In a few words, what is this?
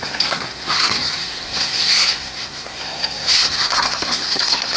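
paper pages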